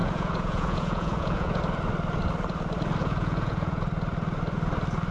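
Motorcycle engine running steadily under way, a fast even low pulse, with wind and rain noise on the handlebar microphone.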